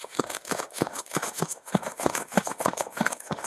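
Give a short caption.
Body camera jostling as the deputy wearing it runs on foot: a quick, uneven stream of footfalls, clatter and rustling as he pushes through grass and brush.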